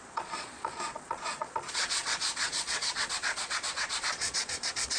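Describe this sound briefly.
Hand sanding of the back of a wooden guitar headstock with sandpaper. A few slower, separate strokes come first.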